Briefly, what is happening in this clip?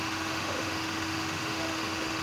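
Steady mechanical hum of shop machinery.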